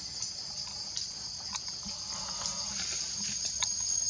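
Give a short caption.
Steady high-pitched chorus of insects droning without a break, with faint scattered short sounds underneath.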